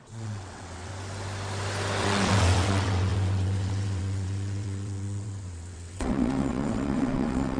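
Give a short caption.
A vehicle drives past on a paved road.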